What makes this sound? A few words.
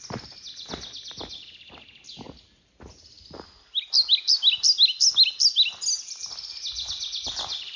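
songbird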